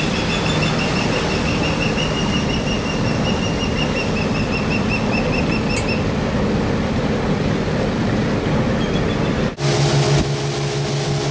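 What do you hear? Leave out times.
Motorboat engine running under way, with a steady rush of wind and water.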